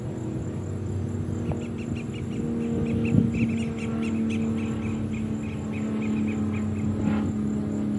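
Diesel locomotive running with a steady low hum in the distance as the train approaches. An insect chirps in quick even pulses, about five a second, from about two seconds in until about seven seconds, and a single sharp knock comes about three and a half seconds in.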